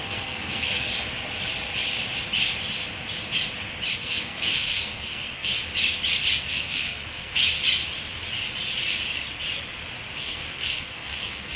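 Birds calling in a rapid, irregular series of short calls, over a faint low rumble from the departing ALCo DL535 diesel locomotive.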